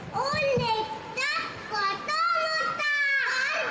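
Young child speaking lines aloud in a loud, high-pitched voice, in short phrases.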